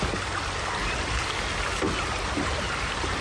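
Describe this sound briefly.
Shallow, rocky creek running steadily over stones.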